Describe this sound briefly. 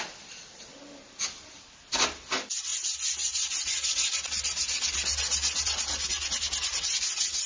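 A belt grinder grinding steel runs briefly. A few separate scrapes follow.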